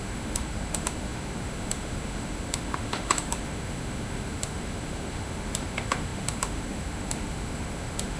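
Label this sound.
computer mouse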